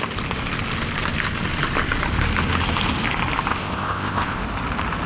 Sound effects > Vehicles
kia ceed
Tampere, field-recording